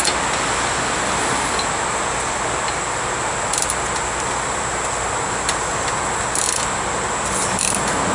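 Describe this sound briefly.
Wrench and ratchet on a car's rear brake caliper bolts.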